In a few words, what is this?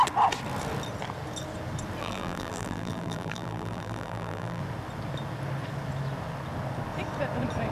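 dog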